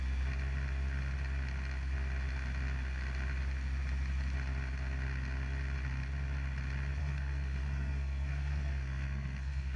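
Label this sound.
snowmobile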